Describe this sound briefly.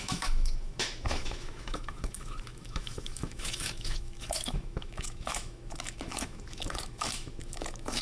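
Clear slime filled with coloured beads being squeezed, stretched and pressed by hand in a stainless steel bowl: wet, sticky crackling and clicking that swells into louder bursts several times as the slime is worked.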